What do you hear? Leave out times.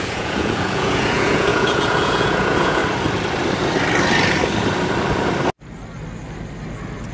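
Road traffic.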